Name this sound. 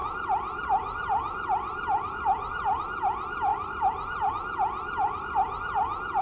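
siren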